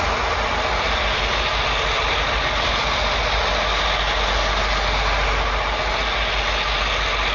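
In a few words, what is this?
locomotive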